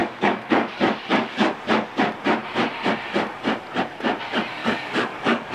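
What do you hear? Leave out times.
LMS Jubilee class 5690 Leander, a three-cylinder 4-6-0 steam locomotive, working a train towards the listener.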